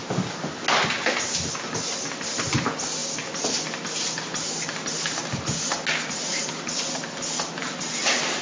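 Hand-held basketball air pump being worked, puffing short hisses of air out of its inflation needle about twice a second.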